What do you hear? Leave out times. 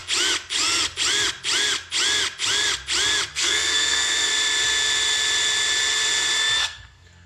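Milwaukee M12 Fuel cordless drill drilling into a cast-iron cylinder head through a steel guide, making a pilot hole for a cold-stitching lock. It starts with about a dozen short trigger bursts, each motor whine rising and falling.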